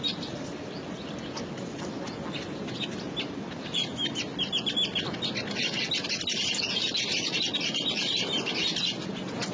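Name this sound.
weaver bird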